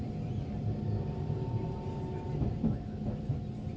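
Kawasaki Heavy Industries C151 train's GTO-VVVF traction motors humming in steady tones over the rumble of wheels on track, heard inside the carriage while it runs at a capped speed of about 40 to 60 km/h. A brief falling sweep comes about three seconds in.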